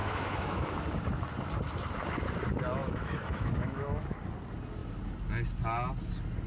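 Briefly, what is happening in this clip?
Pickup plow truck's engine running steadily while driving.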